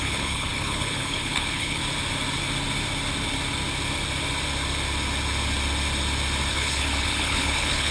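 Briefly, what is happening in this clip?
Light aircraft's piston engine droning steadily inside the cockpit, with a strong hiss of airflow over the canopy, during a descending spiral.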